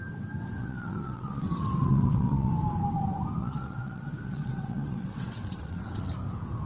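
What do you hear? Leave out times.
An emergency-vehicle siren wailing.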